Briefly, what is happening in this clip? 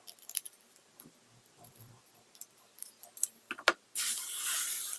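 Sheets of origami paper being handled: scattered soft taps and short rustles.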